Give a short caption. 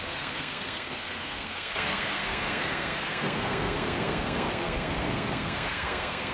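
High-pressure washer jet spraying water onto a livestock trailer's wooden-slatted floor and metal walls: a steady rushing hiss of spray and splatter.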